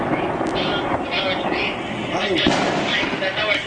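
Continuous crackle of heavy gunfire in a firefight: many rapid shots running together, with voices mixed in.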